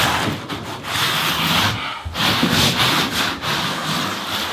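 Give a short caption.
Hand tiling tool rubbed and scraped across the floor in repeated strokes.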